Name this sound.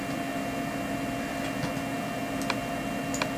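room hum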